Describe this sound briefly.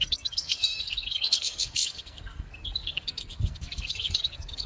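European goldfinch singing: a long run of fast, tinkling twitters and trills with a couple of short pauses. A low rumble comes and goes underneath.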